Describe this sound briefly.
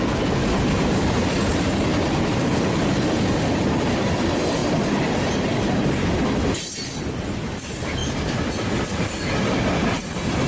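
Freight cars of a long train rolling past close by.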